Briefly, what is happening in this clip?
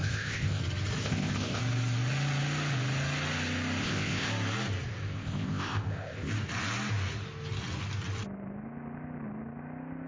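Monster truck engine revving hard and dropping back again and again as the truck drives around the arena.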